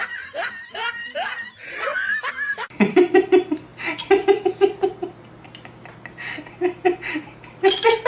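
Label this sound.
laughter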